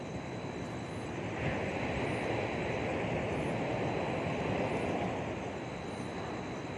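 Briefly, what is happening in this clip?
Outdoor ambience.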